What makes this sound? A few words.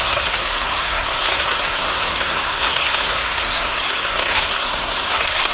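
hedge trimmer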